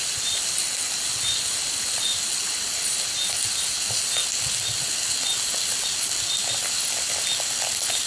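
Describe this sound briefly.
Burning wood logs crackling, with frequent small, sharp pops over a steady hiss.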